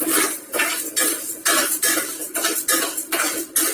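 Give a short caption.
Steel spoon scraping and clinking against an aluminium kadai while dry rice and moong dal are stirred during dry-roasting.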